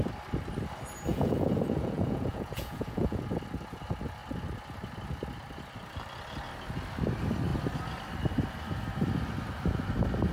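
Diesel engine of a 1989 Ford L9000 semi tractor running as the truck drives slowly across a dirt yard, an uneven low rumble.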